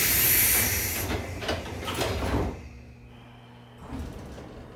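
Pneumatic sliding doors of a JR 105 series electric train closing: a loud burst of air hiss, then the doors sliding shut with a few knocks, all over about two and a half seconds in. A steady low hum continues underneath, with a light knock about four seconds in.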